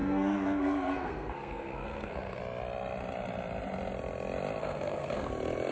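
Homemade RC model jet's motor running in flight with a steady whine. About a second in the pitch shifts, then the whine slowly rises and grows louder toward the end as the plane comes in on a low pass.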